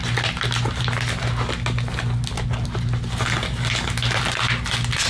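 Plastic snack wrapper on a packet of sandwich cookies crinkling and crackling as it is pulled open by hand, with a louder flurry of crackles near the end.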